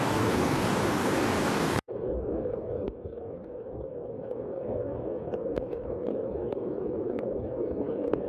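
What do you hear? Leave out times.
Floodwater pouring down a flight of stairs, a loud, even rush of water.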